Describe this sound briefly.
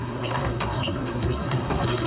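Newly hatched chicks peeping inside an incubator: many short, high peeps over the incubator's steady hum, with a few soft knocks.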